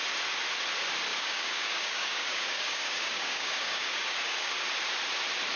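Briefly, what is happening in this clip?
Steady rush of wind over a camera mounted outside on the wing of a small propeller aircraft in flight, with a faint steady hum of the engine and propeller beneath it.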